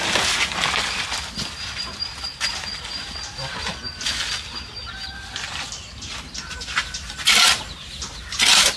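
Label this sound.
hoe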